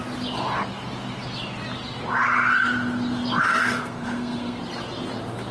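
Crow cawing: a few faint caws, then two loud harsh caws about two and a half and three and a half seconds in, over a low steady hum.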